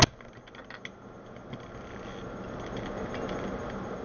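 A plastic Rubik's Cube piece snaps into place with one sharp, loud click just after the start, followed by a few faint clicks of the plastic pieces being handled.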